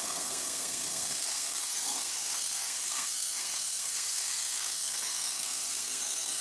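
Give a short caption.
Oxy-propane torch flame hissing steadily as it preheats the crack in a cast-iron woodworking plane body, ahead of brazing.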